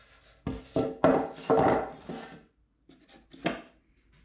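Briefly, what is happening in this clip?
Wooden lid with a fitted insert being handled and set down on top of a wooden box: a series of short wood-on-wood knocks and rubs as it is seated.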